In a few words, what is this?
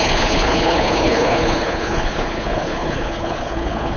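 road noise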